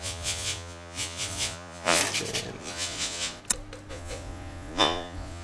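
Lemon being grated on a fine rasp grater for its zest: quick, light scraping strokes, several a second, for the first two seconds, followed by a few louder single scrapes.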